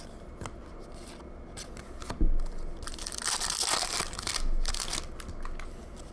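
A hockey card pack's wrapper being torn open: a loud crinkling rip about three seconds in, then a shorter rip a second later. Before it come a thump and light clicks of cards being handled.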